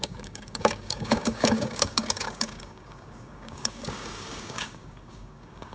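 A live mole scrabbling and scratching with its claws against a plastic container: a quick irregular run of clicks and scrapes for about three seconds, then a fainter scratchy rustle.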